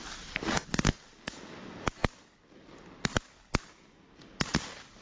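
A rapid volley of about a dozen shotgun blasts from several hunters shooting at ducks. The shots are unevenly spaced, some in quick pairs, each a sharp crack with a short echo.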